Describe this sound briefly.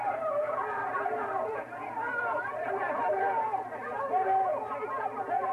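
Several actors' voices talking and exclaiming at once, overlapping into a hubbub with no single voice standing out.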